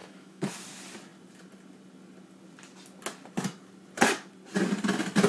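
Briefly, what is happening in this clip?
A kitchen knife slitting the packing tape on a cardboard shipping box, with sharp taps, scrapes and rustles of the cardboard being handled. The sounds come in scattered short bursts with pauses between them.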